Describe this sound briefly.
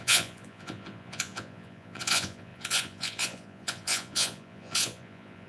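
Hand ratchet wrench clicking as it drives a docking-hardware bolt into a motorcycle's fender strut.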